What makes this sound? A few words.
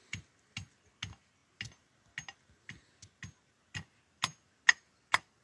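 knocking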